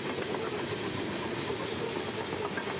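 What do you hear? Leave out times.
Freight train of aluminum coal cars rolling past at speed: a steady clatter and rumble of wheels on the rails, with a constant drone underneath.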